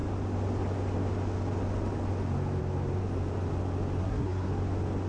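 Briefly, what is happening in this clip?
2006 Ducati Monster 620's air-cooled L-twin engine running steadily under way at a constant cruise, with wind and road noise.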